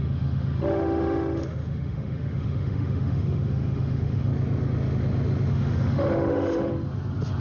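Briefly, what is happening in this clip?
BNSF diesel locomotives approaching, their engines giving a steady low rumble that grows louder.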